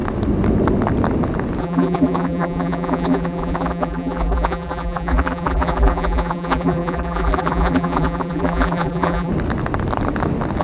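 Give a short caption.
Rain falling on an umbrella held over the microphone, heard as a dense spray of small drop hits.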